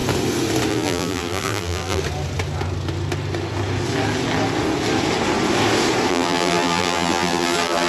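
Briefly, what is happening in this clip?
A pack of vintage stock cars racing, several engines running hard together, their pitch rising and falling as the cars go through the turns.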